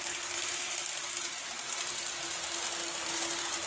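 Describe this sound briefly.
KATO N-gauge model electric train running on the layout's track: a steady whirring of the small motor and wheels on the rails.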